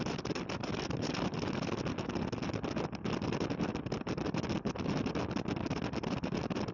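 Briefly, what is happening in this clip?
Wind and road noise of a moving vehicle, with wind buffeting the microphone.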